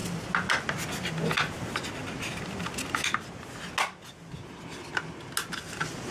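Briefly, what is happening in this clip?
Hands handling a small black plastic LED video light: a string of sharp plastic clicks and taps with light scraping between them.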